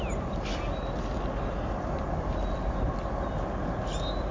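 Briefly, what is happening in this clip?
Freight train rolling by with a steady, low rumble, while birds chirp above it in short, falling calls.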